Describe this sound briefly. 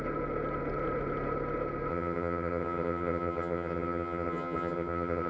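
Polaris Sportsman 570 ATV's single-cylinder engine running steadily while cruising over a gravel road, with a steady whine above the engine note.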